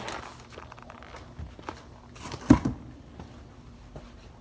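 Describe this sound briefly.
Adidas Gazelle indoor soccer shoes with socks pulled over them, scuffing and knocking on a hard floor.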